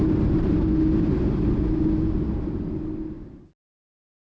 Independence Place, Minsk, Belarus, air conditioning
air conditioning system of the underground supermarket